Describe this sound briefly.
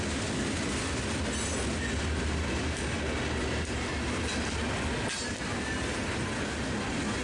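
Freight train of coal hopper cars rolling past at close range: a steady loud rumble and rattle of steel wheels clacking over the rail joints, with a few sharp clanks from the cars.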